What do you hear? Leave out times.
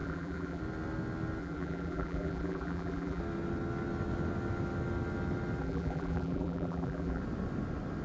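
A Yamaha sport motorcycle's engine running steadily at highway cruising speed, around 105–110 km/h, over a constant rush of wind and road noise.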